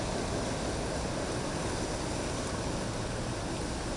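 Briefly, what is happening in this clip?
Motorboat engines running over rushing water and wind.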